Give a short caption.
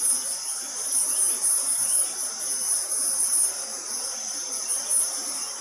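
A loud chorus of forest insects chirring: a high, shrill, pulsing trill over a steadier high hiss that carries on without a break.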